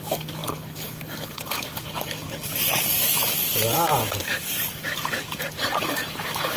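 An Australian Cattle Dog gives one short vocal call that rises and then falls in pitch, about three and a half seconds in. It comes just after a brief burst of splashing as a dog moves through the shallow water.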